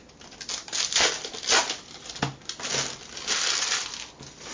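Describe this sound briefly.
Foil wrappers of Bowman Chrome trading-card packs crinkling and tearing as packs are opened, with the cards handled and sorted, in irregular bursts of rustling and clicks.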